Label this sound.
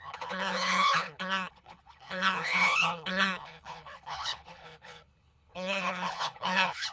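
goose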